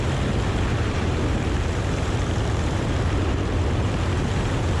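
Piper Pacer's piston engine and propeller running steadily in flight: an even, loud drone with a strong low hum under a rushing hiss, unchanging throughout.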